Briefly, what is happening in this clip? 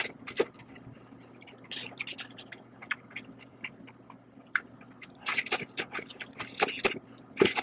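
A person slurping instant noodles from chopsticks and chewing them. The slurps come in several bouts, with quieter chewing in between.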